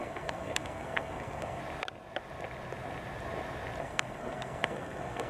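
Steady outdoor background noise with scattered sharp ticks and clicks; the noise dips briefly about two seconds in.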